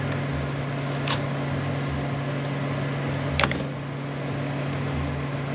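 Steady mechanical hum with a low throb about every second and a half, and two sharp metal clicks, about one and a half seconds in and more loudly near the middle, as parts of a T5 manual transmission are handled while a snap ring is worked onto its shaft.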